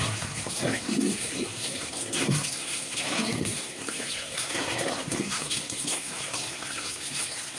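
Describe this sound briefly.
Kitchen tap running into a tub of water full of tomatoes, with splashing and sloshing as hands rub and turn the tomatoes under the stream. The flow is steady, with irregular louder splashes.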